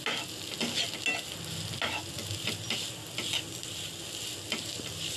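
Spiced potato filling frying in oil in a nonstick pan, with a steady sizzle, while a spatula stirs and mashes it, scraping and tapping against the pan at irregular moments.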